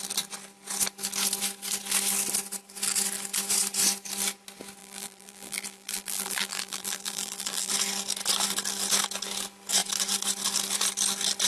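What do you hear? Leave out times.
Scissors snipping through a sheet of paper in many short, irregular cuts, with the paper rustling as it is turned along a spiral line.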